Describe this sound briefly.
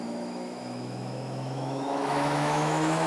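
Single-turbo Nissan 370Z's 3.7-litre V6 making a wide-open-throttle pull on a chassis dyno.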